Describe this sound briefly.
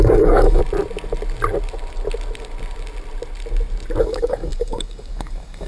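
Water sloshing and gurgling around an underwater camera housing near the surface, in irregular muffled swells over a low rumble.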